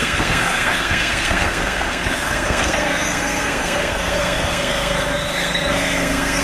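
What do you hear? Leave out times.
Mk1 passenger coaches rolling past with a steady rumble.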